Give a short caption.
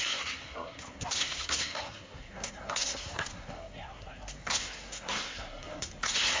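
Bullwhip cracking over and over.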